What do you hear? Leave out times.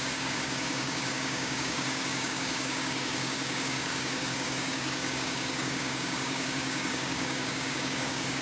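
Large band sawmill running steadily with no cut being made, its drive and blade giving a continuous mechanical hum with held tones.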